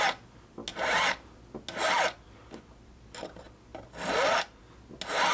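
Flat hand file stroking across the tail of a silver ring, about one stroke a second, each stroke a rasping scrape with a brief sliding squeal: the tail is being tapered down to blend into the band.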